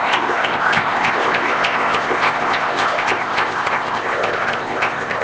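Audience applauding, many hands clapping at once, slowly dying down.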